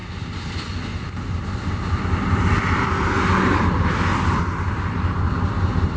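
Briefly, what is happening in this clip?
EMD GT22CW diesel locomotive approaching at the head of a loaded hopper-car freight train.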